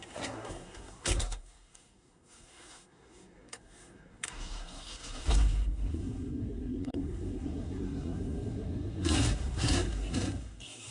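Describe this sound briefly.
Knocks and rustling from handling.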